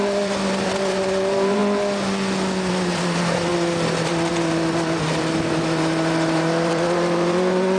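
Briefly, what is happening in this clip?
Lotus 61 single-seater racing car's engine heard onboard at speed, with wind noise.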